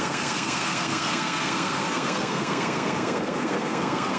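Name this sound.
wind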